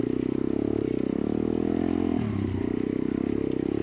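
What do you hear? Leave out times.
Pit bike's single-cylinder four-stroke engine running while riding, loud throughout.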